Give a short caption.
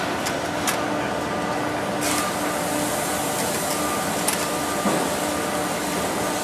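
Steady mechanical hum of workshop machinery, with a few light, sharp clicks as Cleco fasteners are set into the aluminium wing ribs.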